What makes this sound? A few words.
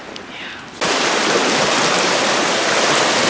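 river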